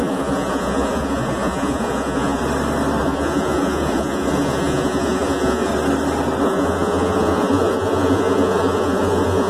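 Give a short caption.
Farm tractor engine running steadily under load, heard from inside the cab.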